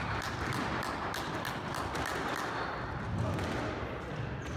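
A run of sharp taps on a hardwood squash court, about three a second, stopping after about two and a half seconds.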